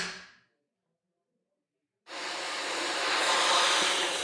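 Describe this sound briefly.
A sharp click as the crevice tool snaps onto the wand.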